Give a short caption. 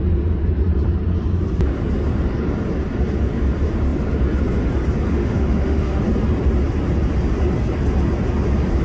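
Steady low rumble of a car driving along a highway, heard from inside the moving car.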